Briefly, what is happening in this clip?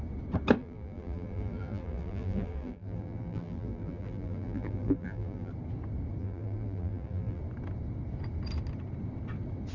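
Steady low rumble of workshop background with occasional sharp metal clinks and knocks as a piston, held in a ring-compressor sleeve, is handled and pushed into a cylinder of a Caterpillar 3406C engine block.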